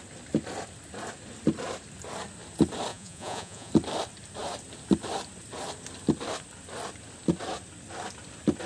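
Woven bamboo winnowing tray tossed rhythmically, a load of small insects rattling and pattering on the weave, with a sharp beat about once a second as each toss comes down.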